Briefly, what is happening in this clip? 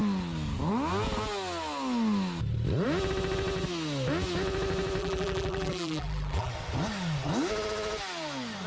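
Honda motorcycle engine, freshly started, revved over and over: each blip climbs quickly and sinks slowly back toward idle, about half a dozen times.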